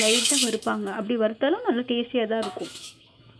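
A handful of whole dry spices (cinnamon bark, cardamom pods, cloves and bay leaves) tipped into an empty metal kadai, clattering and rattling against the pan through the first second, with a smaller rattle near three seconds. The kadai has been heated and taken off the flame so that the spices dry-roast in it.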